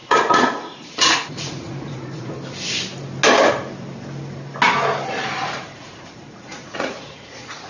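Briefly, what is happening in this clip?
A steel perforated ladle clinking and scraping against an aluminium pressure cooker as boiling biryani rice is stirred: several irregular sharp clinks with short scrapes between them.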